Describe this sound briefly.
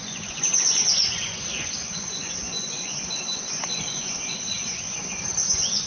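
A steady, high-pitched insect chorus. Short bursts of bird calls and chirps sound over it now and then.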